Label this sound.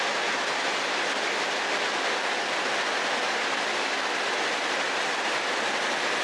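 rain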